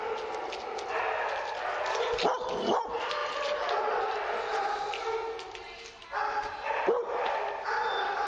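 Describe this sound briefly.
Several dogs barking almost without pause, with a few sharp knocks scattered through.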